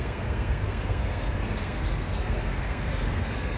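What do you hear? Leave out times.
Steady outdoor background rumble and hiss.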